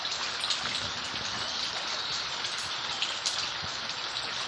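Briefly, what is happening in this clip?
Steady rain, with occasional sharper drips standing out, and a few faint bird calls.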